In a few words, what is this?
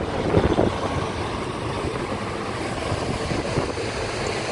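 truck engine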